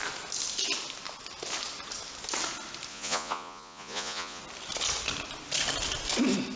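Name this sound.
footsteps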